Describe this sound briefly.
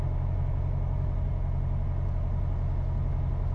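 Single-engine light aircraft's piston engine idling steadily, heard from inside the cockpit.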